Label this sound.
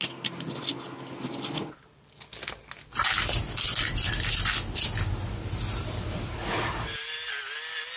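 food preparation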